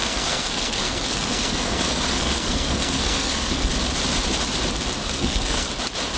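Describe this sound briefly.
Heavy wind-driven rain striking a moving vehicle, heard from inside: a steady, loud roar of rain with a deep rumble underneath.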